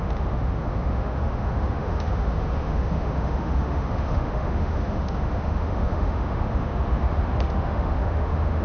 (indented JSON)
{
  "title": "Lithuania, Vilnius, at the Gediminas castle",
  "date": "2012-11-06 14:30:00",
  "description": "cityscape and autumnal rain drops",
  "latitude": "54.69",
  "longitude": "25.29",
  "altitude": "123",
  "timezone": "Europe/Vilnius"
}